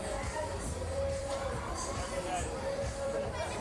Kermesse, Amay
Parish fair at Amay, near Liège, Belgium. Zoom H2, front channels of a 4-channel recording.
Belgium